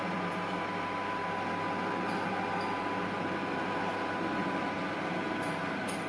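Several conventional metal lathes running together in a machine shop: a steady mechanical hum with gear whine, easing off slightly near the end.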